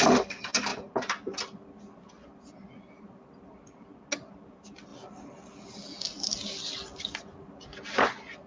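Paper-craft handling: sharp taps and knocks of chipboard and card on a scoring board, with a soft scratchy rustle partway through as a craft knife trims a double-sided adhesive sheet along the chipboard's edge and the white offcut strip is pulled away. A few sharper knocks come near the end.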